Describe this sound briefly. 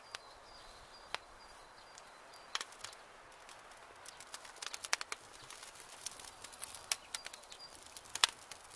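A domestic rabbit digging in dry, crumbly soil: irregular scratches and sharp clicks of its claws raking the earth and clods dropping, some strokes louder than others.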